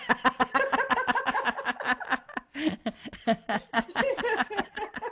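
Women laughing together over a video call: a long run of quick laughs.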